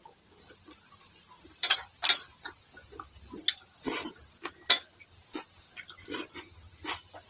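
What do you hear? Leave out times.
Close eating sounds of a person eating pakhala, rice soaked in water, by hand: scattered wet mouth clicks, smacks and chewing, with a few sharper clicks.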